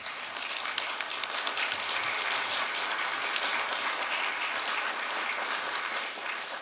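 Audience applauding, a dense patter of many hands clapping that dies away shortly before the end.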